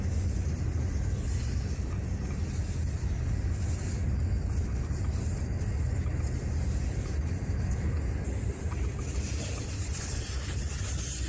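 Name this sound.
tyre air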